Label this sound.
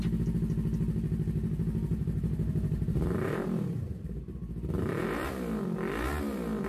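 motorcycle exhaust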